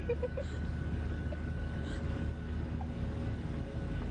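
Cabin noise of a Southwest Airlines Boeing 737 in flight, heard from a window seat: a steady low rumble from the jet engines and airflow, with a few held whining tones over it.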